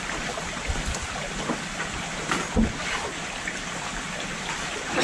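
Pot of water boiling over a wood fire, a steady watery bubbling, with a few soft knocks as pieces of ginger are dropped in. Near the end comes a short pitched sound, like a brief voice.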